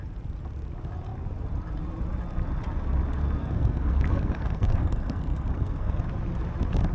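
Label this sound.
bicycle ride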